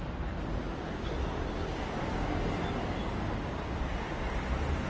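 Steady city-street traffic noise heard from a moving bicycle, with a heavy low rumble underneath and no distinct events.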